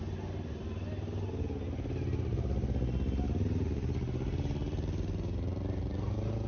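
A motor vehicle's engine running close by, its pitch rising and falling, louder in the middle.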